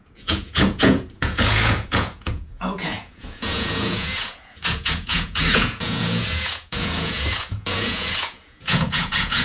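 Cordless impact driver sinking 4-inch deck screws into a mahogany block: a few short trigger bursts, then a longer run about three and a half seconds in, with a high whine that stops and restarts several times as the screw is driven home.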